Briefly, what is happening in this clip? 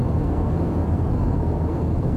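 Car interior noise while driving at highway speed: a steady, low rumble of tyres on the road and the engine.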